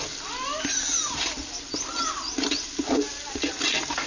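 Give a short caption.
Metal slotted ladle stirring frying onions in a large aluminium pot, with repeated knocks and scrapes of metal on metal over a low sizzle.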